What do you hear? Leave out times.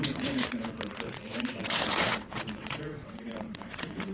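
Foil Pokémon booster pack crinkling in the hands as it is torn open.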